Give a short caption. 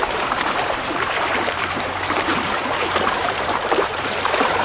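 Small waves lapping and washing against shoreline rocks: a steady wash of moving water with irregular little splashes.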